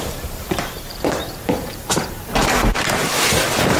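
Footsteps on a hard floor, about two a second. About three seconds in they give way to a louder, steady background.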